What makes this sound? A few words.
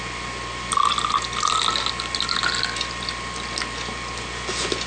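pouring liquid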